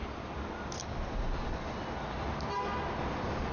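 Steady low street traffic noise, with one short car horn toot just under two and a half seconds in.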